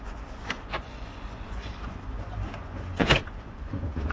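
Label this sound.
knocks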